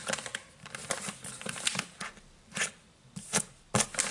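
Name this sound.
plastic wrapper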